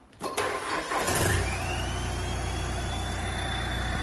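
Hino J05E four-cylinder common-rail diesel engine cranked by its starter, catching about a second in and settling into a steady idle, with a high whine that rises and levels off. It is being restarted with a newly fitted supply pump, replaced to cure common-rail pressure that fell short of target.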